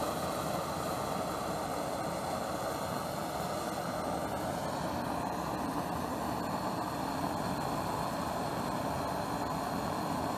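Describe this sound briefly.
Homemade air-atomized diesel burner, driven by a small air compressor, firing with a loud, steady rushing noise. Its pitch shifts a few times.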